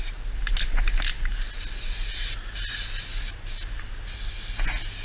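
Aerosol spray-paint can hissing in bursts as black paint is sprayed onto a plastic duck decoy, with a few sharp clicks about a second in.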